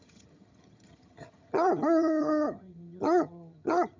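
Basset hound barking. The first bark, about one and a half seconds in, is drawn out into a short held bay, followed by two short barks close together near the end.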